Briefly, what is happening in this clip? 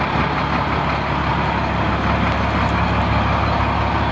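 2008 International 4400 truck's diesel engine idling steadily.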